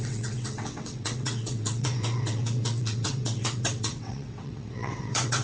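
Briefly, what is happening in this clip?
Quick light taps of a spice grinder's cup on a plastic funnel, knocking ground celery powder down into a spice jar.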